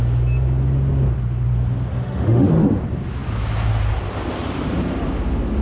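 Jet ski engine running steadily under way, with water spray and wind noise on the microphone. A brief rise and fall in pitch about two and a half seconds in.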